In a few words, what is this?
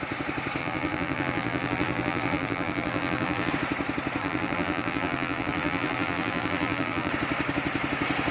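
circular saw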